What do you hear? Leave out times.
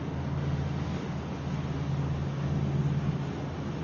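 Wind rushing over the microphone and the wash of the sea on the deck of a cruise ship under way, with a steady low drone from the ship underneath.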